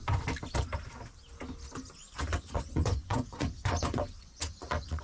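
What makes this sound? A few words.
fish handling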